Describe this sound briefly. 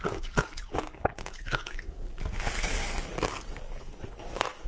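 Ice coated in dry matcha powder being bitten and chewed close to a clip-on microphone: a dense, continuous run of crisp crunches and crackles.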